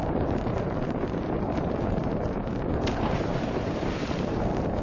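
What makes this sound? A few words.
noise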